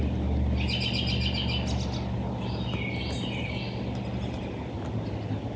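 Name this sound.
bird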